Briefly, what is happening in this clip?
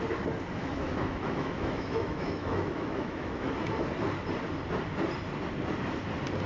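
Kintetsu 1021 series train heard from on board while accelerating: the Hitachi GTO VVVF inverter and traction motors give a whine whose pitch climbs steadily.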